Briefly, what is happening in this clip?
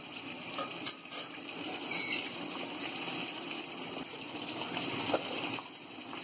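Marinated fish pieces deep-frying in hot oil, a steady sizzling and bubbling.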